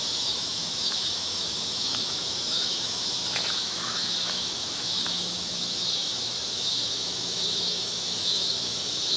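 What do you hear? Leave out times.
Steady chorus of insects, a continuous high-pitched trill that never lets up, over a faint low hum.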